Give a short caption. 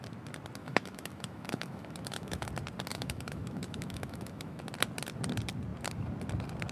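Wood bonfire crackling, with a dense run of small snaps and a few louder pops scattered through, over a steady low rumble.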